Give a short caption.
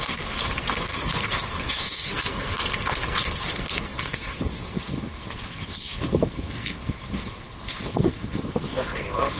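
Footsteps through dry fallen leaves on a woodland trail: a long, irregular run of light crunching and rustling steps, with a few longer brushing rustles.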